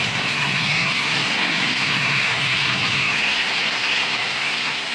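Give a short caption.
HO-scale model freight train, a Life-Like GP38 diesel model pulling freight cars, running on the layout's track: a steady whir of the locomotive's motor and wheels rolling on the rails, with a low hum.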